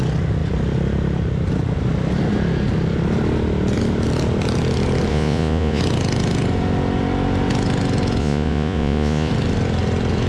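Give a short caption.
Honda Lead 125 scooter's single-cylinder engine running at steady cruising speed, under heavy wind noise on the microphone.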